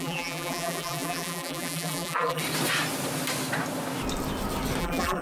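Metal tongs tossing fettuccine in a thick cream sauce in a stainless steel frying pan: quiet wet stirring with a short sharp clink about halfway through. Near the end a knife chops once on a wooden board.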